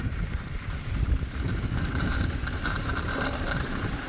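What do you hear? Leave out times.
Wind buffeting a GoPro's microphone during a mountain-bike ride down a trail, mixed with the steady rumble and rattle of the bike's tyres and frame over rough ground.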